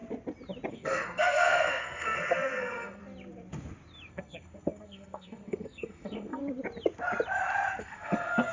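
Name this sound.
rooster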